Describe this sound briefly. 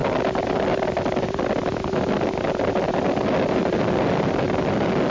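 Burya cruise missile's rocket boosters firing at launch.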